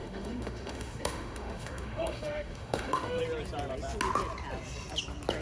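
Pickleball paddles striking plastic balls on the surrounding courts: about six sharp pops at irregular intervals, over faint voices.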